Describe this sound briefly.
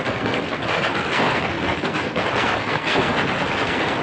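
Firecrackers bursting on a street.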